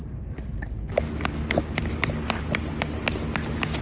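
Quick, brisk footsteps of shoes on an asphalt road, starting about a second in and going at about four steps a second, over faint outdoor background noise.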